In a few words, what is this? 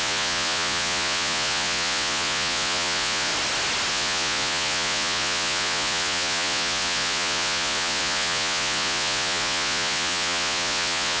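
rocket engine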